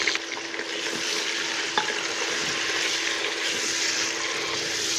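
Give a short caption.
Seeds crackling in hot oil in a pressure cooker, with scattered pops.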